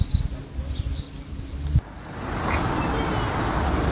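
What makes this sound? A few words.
vehicle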